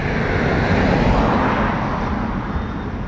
Sound effects > Vehicles
Car 2025-10-27 klo 20.13.02
Car, Field-recording, Finland